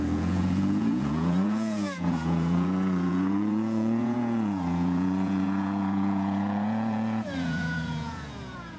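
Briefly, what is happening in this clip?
Off-road 4x4 truck's engine revving hard in bursts as it climbs a muddy slope.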